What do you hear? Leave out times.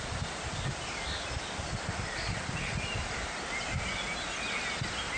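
Songbirds chirping and trilling in the trees, with irregular low rumbles of wind buffeting the microphone.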